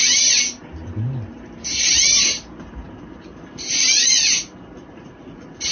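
A hiss repeating in even bursts, each under a second long, about every two seconds.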